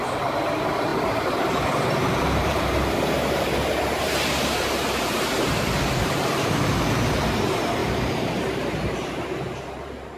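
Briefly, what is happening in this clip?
Pesa SA139 diesel railbus departing: its diesel engine is running under power as the train pulls out and passes.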